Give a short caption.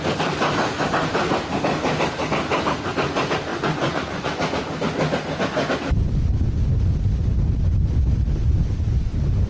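Steam locomotive working under power.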